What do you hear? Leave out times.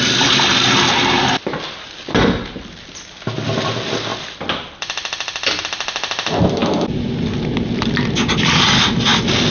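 Kitchen tap running into a steel sink as a saucepan is rinsed and filled.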